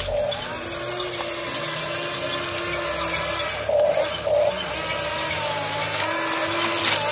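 Small electric motors of radio-controlled construction models whining, the pitch shifting in stretches of a second or two as they work, with a couple of brief louder bursts.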